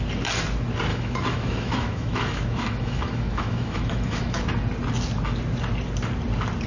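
Eating sounds close to the microphone: irregular clicks and crunches, about three a second, with a sharper click about half a second in, over a steady low hum.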